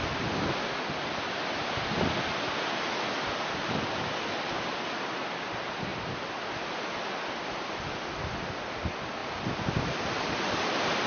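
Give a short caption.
Steady wind noise, a constant rushing hiss, with a few faint low buffets on the microphone.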